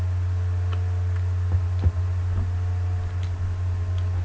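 Steady low hum with a few faint higher tones, and several light clicks and a soft knock about one and a half seconds in as a cellophane-wrapped pillar candle is handled.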